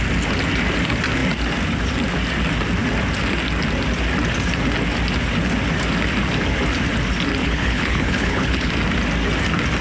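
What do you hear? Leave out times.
Dishwasher running: water spraying steadily inside the tub over a low, even motor hum.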